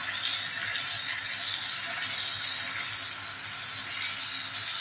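Rice-flour and potato batter frying in hot oil in a wok: a steady sizzle.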